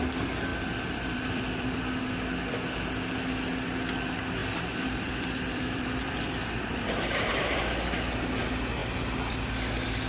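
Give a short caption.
Kobelco hydraulic crawler excavator's diesel engine running steadily under load as it digs.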